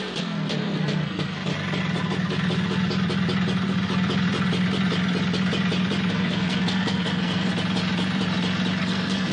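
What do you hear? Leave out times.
Vespa P200 single-cylinder two-stroke engine with a Stage 4 J&G tune, on its first run.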